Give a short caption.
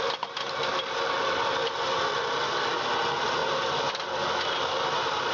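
Gas stove burner running steadily at full flame under a saucepan of milk tea at a rolling boil.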